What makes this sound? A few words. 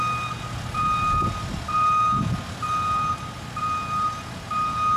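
backup alarm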